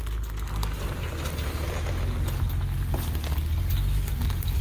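Dump truck engine running with a steady low rumble that grows slightly louder, with light crackling over it.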